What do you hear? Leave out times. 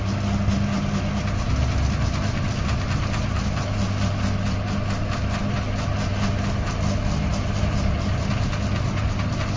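Three-blade ceiling fan running at speed: a steady, unbroken low hum from its motor.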